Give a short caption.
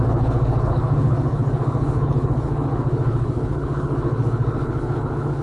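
Diesel locomotive engine running steadily with a fast low pulse, fading slowly as an MBTA commuter train pulls away, heard from inside a parked car.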